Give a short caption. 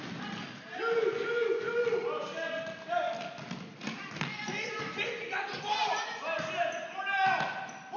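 Basketball dribbled on a hardwood gym floor, the knocks ringing in the hall, under nearly constant shouting and calling from players and spectators.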